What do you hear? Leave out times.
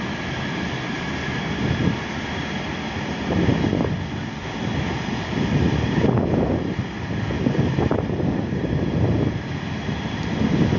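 Train noise at a station platform: a low rumble that swells and fades irregularly, with a steady high whine above it.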